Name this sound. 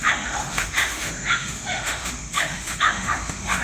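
animal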